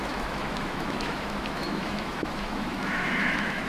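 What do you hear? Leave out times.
Steady rain falling.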